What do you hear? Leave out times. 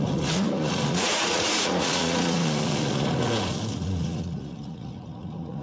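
LS1 V8 engine running through a half-built exhaust, idling and revved.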